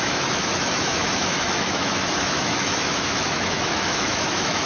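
Steady, even noise of french fries processing machinery running, with no changes or distinct knocks.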